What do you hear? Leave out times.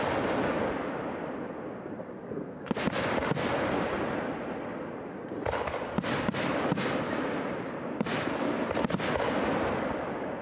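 Aerial fireworks display.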